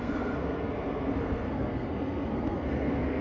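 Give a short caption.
Madrid Metro Series 8000 train running, heard from inside the carriage: a steady rumble of wheels on rail and car noise.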